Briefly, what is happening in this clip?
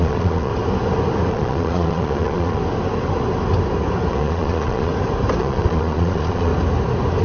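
Steady engine and road noise of a slowly driving car, heard from inside the cabin.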